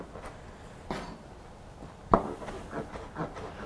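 Chef's knife chopping cooked quahog clams on a plastic cutting board: a few quiet knocks of the blade against the board, the sharpest about two seconds in.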